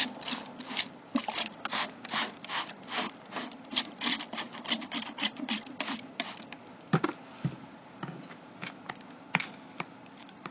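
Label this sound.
spray bottle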